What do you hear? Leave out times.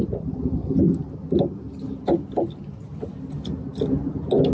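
Small metallic clicks and scrapes of pliers working a cotter pin out of a tie rod end's castle nut.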